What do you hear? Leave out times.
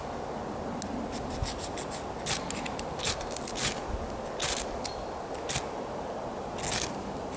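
Small metal striker scraped down a ferrocerium (ferro) rod over and over, two dozen or so short, irregular rasping strokes, some in quick pairs, striking sparks onto dry grass tinder to light it.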